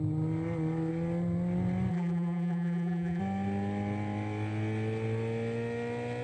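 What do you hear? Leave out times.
A car engine under hard acceleration on a race track, heard from inside the car.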